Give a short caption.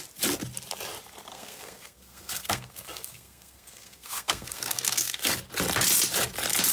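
Thick, airy slime being kneaded, squeezed and pulled apart by hand, giving dense, irregular crackling and popping of trapped air and tearing.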